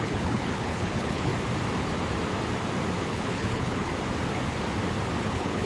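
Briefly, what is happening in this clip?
Steady rushing of a shallow stream flowing over rocks.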